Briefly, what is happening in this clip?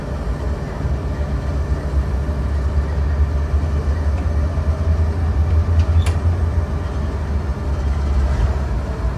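Norfolk Southern diesel locomotive NS 4166 idling while stopped: a steady low rumble.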